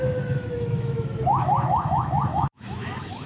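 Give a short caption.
Ambulance siren giving a few short rising whoops.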